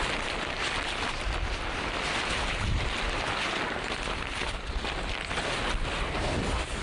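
Strong wind buffeting the microphone in gusts, with the fabric of a pop-up ice-fishing tent flapping and rustling as it is unfolded by hand.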